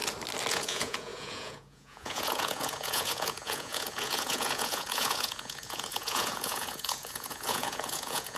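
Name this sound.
plastic packet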